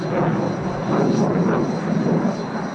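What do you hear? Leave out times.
Jet noise from a Belgian Air Force F-16 MLU's Pratt & Whitney F100 turbofan as the fighter manoeuvres overhead.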